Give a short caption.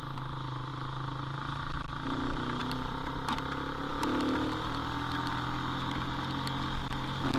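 Motorcycle engine running while riding, its pitch rising and falling with the throttle, over a steady rush of wind noise.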